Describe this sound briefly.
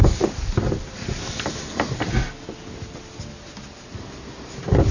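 Handling noise on a tabletop: knit fabric pieces being shifted and smoothed by hand, with scattered knocks and clatters as a pair of scissors is picked up and set down.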